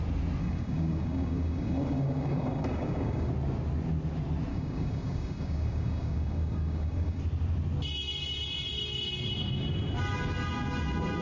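Modified car exhausts rumbling at low speed in a slow queue of tuned cars, with engines blipping. About seven and a half seconds in, a car horn sounds for about two seconds, and then a second, lower horn-like tone begins.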